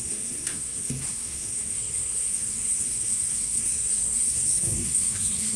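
Steady machine-room hum with a constant high hiss, and two light clicks about half a second in.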